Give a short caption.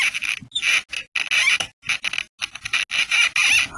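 Footsteps scuffing and crunching on dry gravel and pine needles: an irregular series of short scrapes.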